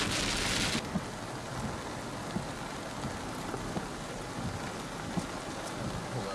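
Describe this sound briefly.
Heavy rain pouring on a vehicle in a thunderstorm, a loud dense hiss.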